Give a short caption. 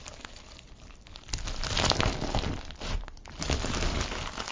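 Hands stretching, squeezing and pressing clear slime packed with small round beads and star-shaped sequins, giving a dense crackling and crinkling that comes in waves with brief lulls.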